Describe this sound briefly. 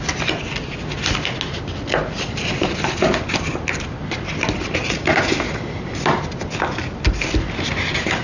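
A square sheet of paper being folded by hand into an origami crane: irregular crisp rustles and crackles as the flaps are lifted, folded and the creases pressed flat.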